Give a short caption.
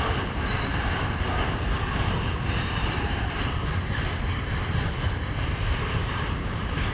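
Freight train wagons rolling steadily past, wheels clattering over the rails.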